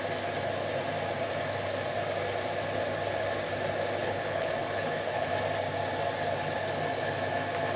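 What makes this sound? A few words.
washing machine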